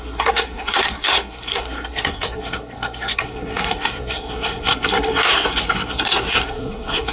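Irregular clicks and crinkles of a clear plastic fishing-lure package being worked open by hand, with a few sharper snaps about a second in and again around five and a half and six and a half seconds in.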